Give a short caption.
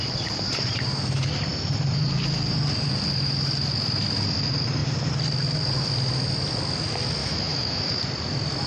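Insects singing outdoors in a steady, high-pitched drone.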